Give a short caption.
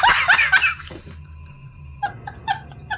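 A man laughing hard. It starts as a loud burst of rapid laughs.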